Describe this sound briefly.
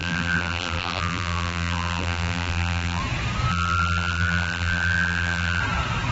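A faint emergency-vehicle siren wailing, its pitch slowly rising and falling through about two cycles, over a low steady background rumble.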